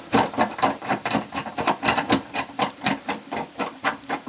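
A screwdriver turning the clamp screw of a saddle valve bracket on a PEX water line, a steady run of small clicks about four a second as the screw is driven down.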